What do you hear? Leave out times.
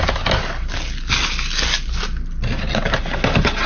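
A cardboard trading-card blaster box being torn open by hand.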